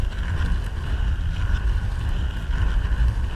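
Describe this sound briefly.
Inline skate wheels rolling steadily over rough asphalt: a low rumble with a faint whir and wind on the microphone, broken by a few sharp clicks.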